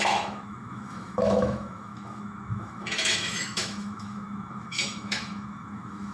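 Whole peeled shallots dropped by hand into a non-stick frying pan, landing as a few separate knocks and clatters, the loudest about a second in, over a faint steady hum.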